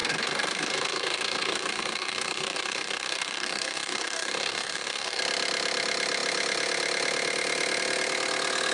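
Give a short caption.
Delphi DP200 rotary diesel injection pump running on a Hartridge 700 test bench.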